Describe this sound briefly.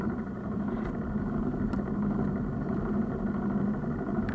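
Steady rumbling ride noise from a handlebar-mounted bicycle camera: tyres on the road and wind on the camera, with a few faint clicks.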